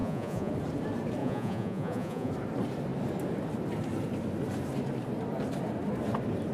Catedral de Barcelona, Barcelona, Spain - Walking inside Barcelona's gothic cathedral
Walking around in a crowd of visitors to the cathedral. The most interesting sounds are the footsteps.
Zoom H4n
7 December 2014